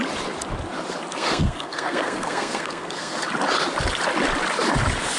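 Shallow river water sloshing as someone wades toward the bank, with a few dull low bumps under steady wind noise on the microphone.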